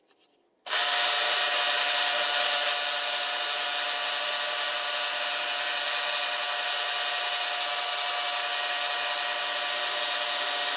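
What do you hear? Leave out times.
Milling machine running and taking a light cleanup cut on a small casting.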